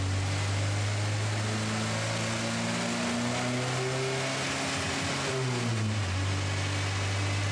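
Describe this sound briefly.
Honda Civic four-cylinder engine running under load on a chassis dyno.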